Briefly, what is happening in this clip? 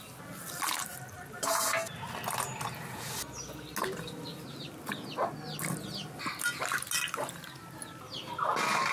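Hands washing vegetables in water in a steel bowl: splashing and dripping, with a series of sharp clinks and splashes as wet vegetables are dropped into steel dishes.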